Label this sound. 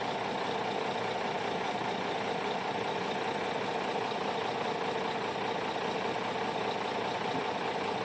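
truck engine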